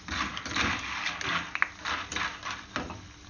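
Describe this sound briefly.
Dry chana sizzling as it deep-fries in hot oil inside a wire-mesh strainer.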